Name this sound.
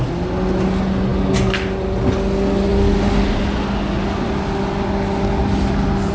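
machine hum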